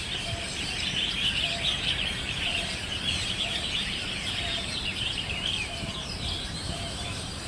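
A cage full of red-whiskered bulbuls chattering together: a dense, unbroken twitter of many overlapping calls.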